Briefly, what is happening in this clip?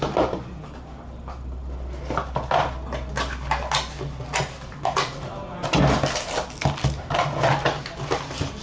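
A sealed hockey card box being unwrapped and opened by hand: the plastic wrap is cut and torn off, and the cardboard is handled and the lid lifted, in irregular crinkles, rustles and taps.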